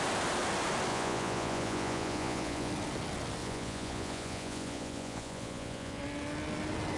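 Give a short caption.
Honda CBR1000RR-R SP Fireblade superbike's inline-four engine accelerating.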